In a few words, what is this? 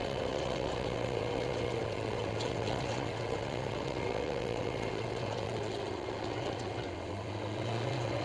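engine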